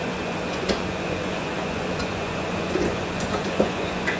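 A few light clicks and taps of a metal screwdriver tip against an airsoft gearbox shell, one about a second in and several more close together in the second half.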